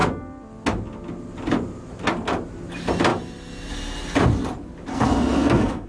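Cordless drill running in short bursts, driving screws through clear corrugated plastic roof panels, with sharp knocks and rattles from the panels about once a second.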